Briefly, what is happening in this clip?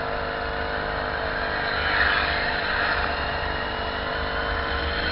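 Babetta 207 moped's small two-stroke engine running under way on a gravel track, with wind buffeting the helmet-camera microphone.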